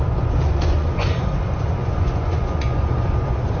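Interior of a double-deck bus on the move: the engine and drivetrain running with a steady low rumble and a faint steady whine, plus a couple of brief rattles about a second in.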